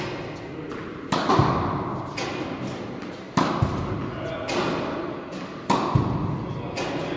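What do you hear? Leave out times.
Tennis racket striking balls in repeated serves.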